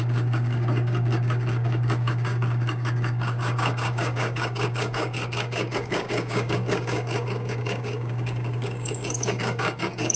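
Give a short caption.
A small workshop power tool running steadily with a low hum and a fast rasping texture as it works a part.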